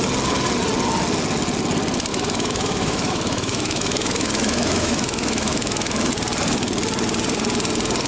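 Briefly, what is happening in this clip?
Small engine of a snow vehicle running steadily.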